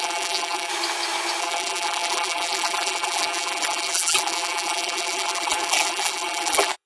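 Rustles and sharp clicks as a stiff crinoline-and-fabric bow is handled and tacked with needle and thread: one burst about four seconds in and a few more near the end, over a steady hum. The sound cuts off suddenly just before the end.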